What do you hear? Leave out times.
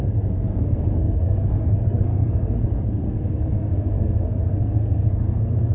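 Concrete mixer truck's engine running with a steady low rumble, with a few faint clicks over it.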